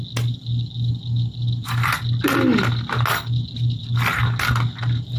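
A hooked channel catfish thrashing against gloved hands while being held: several sharp slaps and rustles, the loudest about two and a half seconds in, over a steady high-pitched drone.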